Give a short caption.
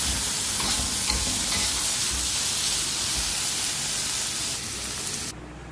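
Green beans and egg sizzling in a hot wok while a metal spatula stirs and scrapes them against the pan.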